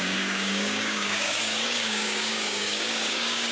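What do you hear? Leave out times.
Land Rover Defender 90 engine revving hard under load off-road.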